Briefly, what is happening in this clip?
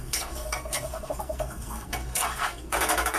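A metal spoon clinking and scraping against an aluminium pressure cooker as vegetables are stirred in it, in a run of uneven clinks.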